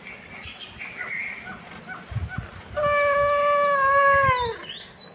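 Domestic cat giving one long meow about halfway through, holding steady in pitch and then dropping off at the end.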